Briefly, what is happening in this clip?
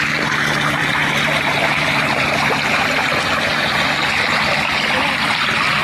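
Irrigation water flowing steadily through an earthen field channel, an even running, trickling sound.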